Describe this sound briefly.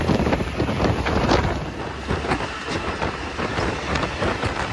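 Wind buffeting the microphone aboard a moving passenger train, over the train's running rumble and rattle.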